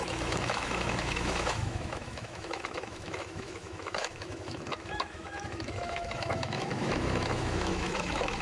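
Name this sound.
vehicle engine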